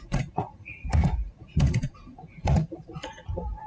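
Computer keyboard being typed on: a handful of separate, unevenly spaced keystrokes.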